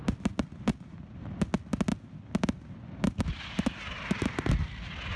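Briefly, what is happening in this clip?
Fireworks display.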